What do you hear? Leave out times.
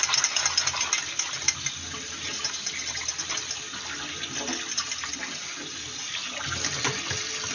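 Tap water running into a stainless steel mesh strainer of dried herbs in a steel sink, with a steady hiss and splashing as hands turn the herbs and a few knocks along the way.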